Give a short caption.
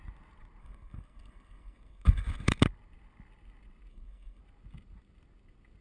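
Mountain bike descending a dry dirt trail: steady rushing and rumbling from the tyres and the ride, with the bike rattling and clattering over bumps.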